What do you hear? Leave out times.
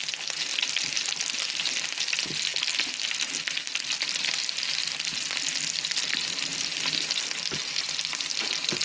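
Steak frying in a pan over a spirit burner, a steady crackling sizzle with a few separate pops.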